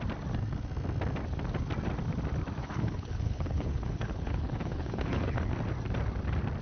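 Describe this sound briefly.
Wind buffeting the microphone of a camera on a moving motorcycle, a steady heavy rumble, with the motorcycle running underneath.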